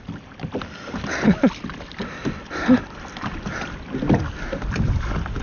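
Water lapping against a plastic sit-on-top kayak, with wind rumbling on the microphone and a few short sighs and murmurs from the paddler about one and a half, three and four seconds in.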